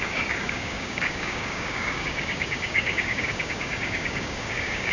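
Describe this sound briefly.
Insects trilling steadily in a high band.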